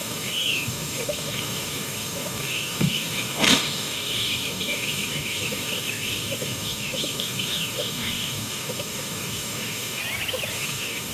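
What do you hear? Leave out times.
Wild turkeys.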